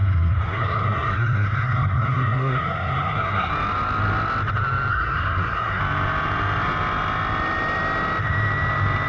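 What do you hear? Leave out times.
Two-seater IndyCar's engine at speed on a race track, heard onboard. Its pitch climbs as it accelerates.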